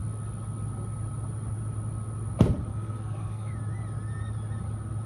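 A steady low mechanical hum, with one sharp knock about two and a half seconds in and faint wavering chirps shortly after.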